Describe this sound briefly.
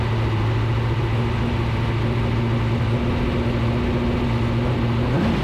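Drag race car's engine idling, heard from inside the cockpit.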